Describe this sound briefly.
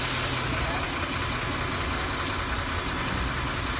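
Steady outdoor background rumble that swells and falls at the low end.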